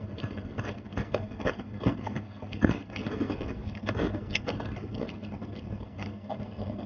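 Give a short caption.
Close-miked chewing and crunching of crispy fried fish.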